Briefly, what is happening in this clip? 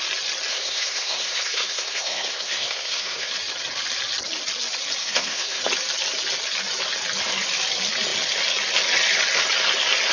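Boal (wallago catfish) steaks sizzling as they shallow-fry in hot mustard oil in a kadai.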